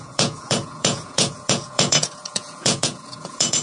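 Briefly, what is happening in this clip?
Hand hammer forging a red-hot steel knife blade on a railway-rail anvil.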